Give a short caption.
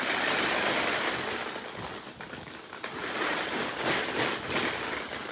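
A pitful of small hollow plastic ball-pit balls rattling and clattering together as the pit is tipped out and they pour onto the rug.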